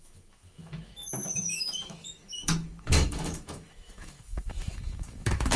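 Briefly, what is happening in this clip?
Several knocks and thumps.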